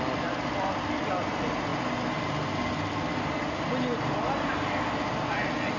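Energy Storm amusement ride running, its drive machinery giving a steady mechanical hum with a low pulse as the arms spin the empty seat gondolas. Voices talk over it.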